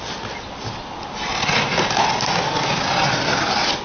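Cardboard box being opened by hand: flaps scraping and packing paper rustling, louder from about one and a half seconds in, with a couple of sharp clicks around two seconds.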